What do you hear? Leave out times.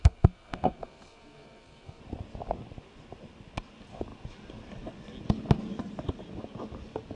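Crackling from a handheld microphone's line: scattered sharp pops and clicks in small clusters over a steady hiss.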